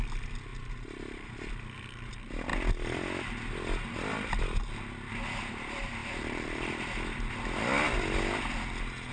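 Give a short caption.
Pit bike engine ridden hard on a dirt track, heard from on the bike, its revs rising and falling again and again as the rider opens and closes the throttle.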